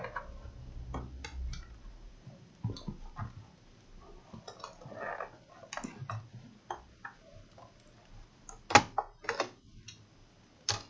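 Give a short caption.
Plastic clicks and knocks as an HP Pavilion dv6 laptop is handled and its hinge cover strip is pried off, with clips snapping loose.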